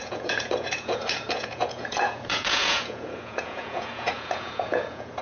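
Small metallic clicks and clinks of an Allen key working on the screws of a camera junction box as they are loosened, with a brief louder scrape about two and a half seconds in. The clicking thins out near the end.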